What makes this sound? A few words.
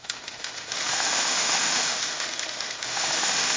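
sewing machine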